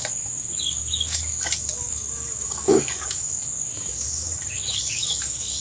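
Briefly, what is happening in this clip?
Insects buzzing in a steady, high-pitched drone, with a few short bird chirps and scattered light clicks.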